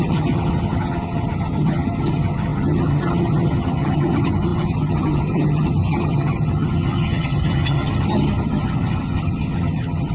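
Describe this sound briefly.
SANY crawler excavator's diesel engine running steadily while the boom, arm and bucket are worked, with occasional short knocks.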